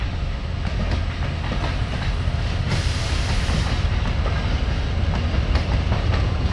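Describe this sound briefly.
Steam locomotive whistle.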